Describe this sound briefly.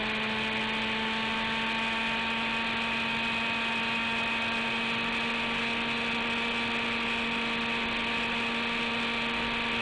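Zenoah G29RC two-stroke gas engine of a Mongoose RC helicopter, heard close up from on board, running steadily at flight revs.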